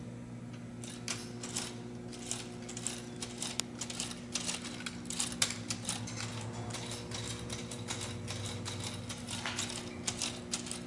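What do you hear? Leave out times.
Plastic Lego Technic gears and steering linkage clicking and rattling in quick, irregular runs as the rear-mounted hand-of-god steering knob is turned back and forth.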